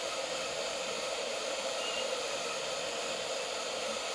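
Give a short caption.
Handheld hair dryer blowing steadily while drying a wet long-haired cat's coat. Short high chirps sound now and then over it.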